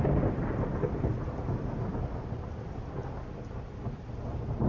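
A sudden loud low rumble that fades over about a second into a steady rumbling hiss, swelling again near the end.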